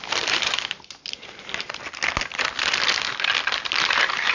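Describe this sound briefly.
Clear plastic parts bags crinkling and rustling as they are handled and opened by hand, in irregular stretches broken by short pauses.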